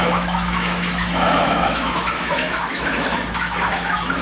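Water splashing steadily from a stacked-stone water feature into a small pond, with a low steady hum underneath.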